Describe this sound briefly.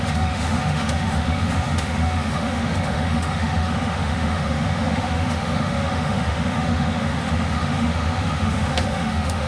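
Steady drone of a kitchen exhaust fan: a low hum with several held tones. Over it come faint scattered ticks and scrapes of a wooden spatula stirring fried rice in a nonstick pan.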